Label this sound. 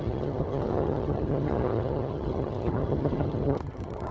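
wind noise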